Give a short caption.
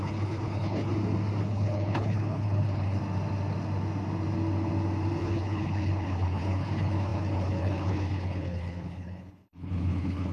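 Komatsu PC200 hydraulic excavators' six-cylinder diesel engines running steadily while digging, the engine note dipping and rising as the machine works.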